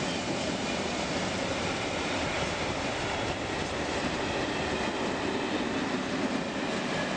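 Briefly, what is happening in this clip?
Freight train of open-top wagons passing close by at speed: a steady, loud rumble and clatter of wheels over the rails.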